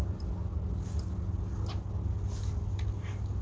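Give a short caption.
A steady low rumble, with scattered light clicks and scrapes from a spinning reel and rod as a hooked fish is played.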